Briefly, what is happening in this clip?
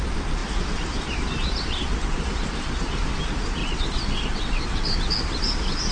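A steady white-noise bed, heaviest in the deep low end.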